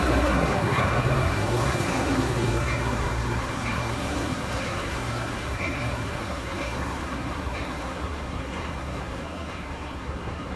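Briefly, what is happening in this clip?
Metra diesel passenger locomotives passing at a station.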